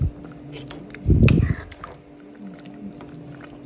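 A spoon stirring and scooping chicken soup in a metal pot, with small clicks and one short, low thump about one and a half seconds in.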